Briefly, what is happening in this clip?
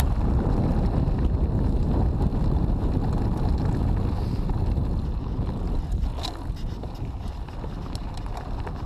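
Wind rushing over the camera microphone of a mountain bike riding down a dirt and gravel track, with the tyres running over the ground and a few sharp clicks from the bike.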